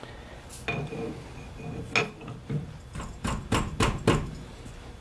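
Sharp metallic clinks and knocks from a four-jaw lathe chuck and its chuck key as the jaws are adjusted to centre the work: a few scattered strikes, then a quick run of about five about two-thirds of the way through.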